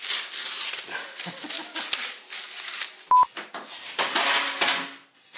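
A short, loud bleep tone about three seconds in, over a stretch of clattering, rustling noise.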